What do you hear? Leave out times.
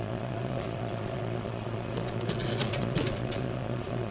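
Plastic-bagged comic books rustling and sliding against each other as a hand reaches in among them in a cardboard comic box.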